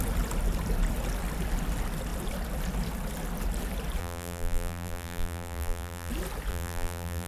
The Thyle river flowing, and a train quickly passing by.